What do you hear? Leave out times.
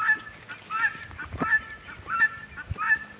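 Helmeted guineafowl calling.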